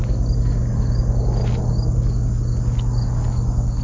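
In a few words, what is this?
cricket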